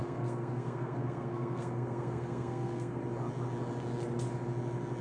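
Steady mechanical room hum holding a few even, unchanging tones, with faint ticks now and then.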